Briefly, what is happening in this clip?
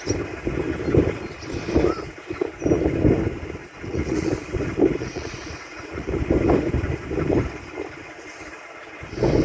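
Wind buffeting the phone's microphone in irregular gusts, over the steady running of a parked car's idling engine.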